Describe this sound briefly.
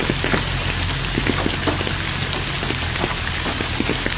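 Steady rain falling, with a constant hiss and many close individual drops striking a hard surface. A few drops land louder than the rest.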